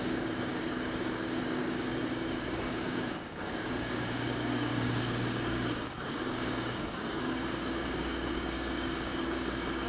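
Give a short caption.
Electric mini food chopper with a glass bowl, its motor whining steadily as the blades chop the contents.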